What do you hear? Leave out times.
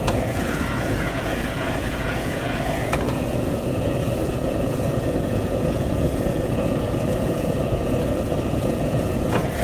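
Stir-frying fried rice: a plastic spatula scraping and turning rice in a nonstick pan, over a steady, loud rushing noise from the gas stove and kitchen ventilation. A few faint clicks occur along the way.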